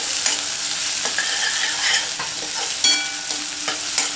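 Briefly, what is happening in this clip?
Chopped onion sizzling in hot oil in a steel kadhai, stirred with a metal spatula that scrapes and taps the pan. Several sharp taps.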